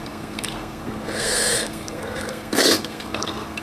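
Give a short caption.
Close-miked chewing and crunching of raw green mango salad (somtam) with long beans, with many small wet mouth clicks and smacks.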